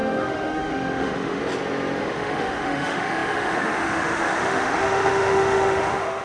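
Passenger train passing close by, wheels running on the rails with a steady roar. It grows loudest as the diesel generator car at the rear goes by, adding a low hum. The sound cuts off suddenly near the end.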